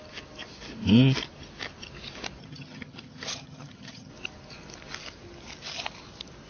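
Close-miked eating sounds: a person chewing food with many small wet mouth clicks and smacks. About a second in there is a short voiced hum that rises in pitch.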